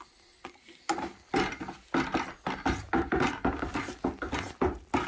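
Cider must sloshing in a plastic bucket as it is stirred with a spoon to mix in yeast nutrient, in quick regular strokes of about two or three a second, starting about a second in.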